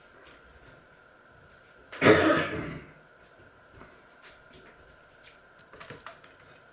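A person coughs once, a little over one and a half seconds in, a short loud burst that fades within about a second. Near the end come a few light clicks and knocks as a hand mixer is picked up from beside a steel bowl.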